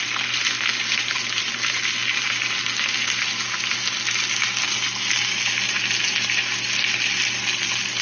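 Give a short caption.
A pork chop sizzling in a frying pan: a steady, dense sizzle full of small spattering pops.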